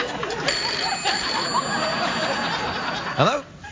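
A telephone bell rings about a second in and fades over the next couple of seconds, heard over laughter.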